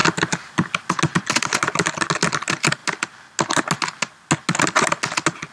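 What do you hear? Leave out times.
Fast typing on a computer keyboard.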